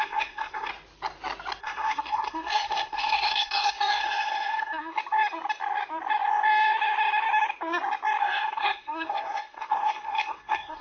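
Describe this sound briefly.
Baby galah (rose-breasted cockatoo chick) calling repeatedly with raspy calls.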